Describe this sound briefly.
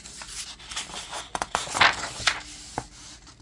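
Pages of a thick paperback workbook being turned by hand, the paper rustling and crinkling in three spells.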